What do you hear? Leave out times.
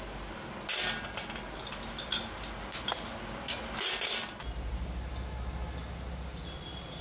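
Hard objects clinking and knocking as small decor items are handled and set down: a few separate sharp clacks.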